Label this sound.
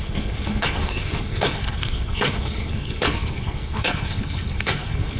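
knocking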